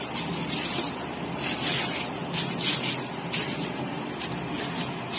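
Thin plastic sheet crinkling and rustling as it is spread and smoothed over a baking tray of shaped bun dough, in scattered crackles that are busiest in the middle.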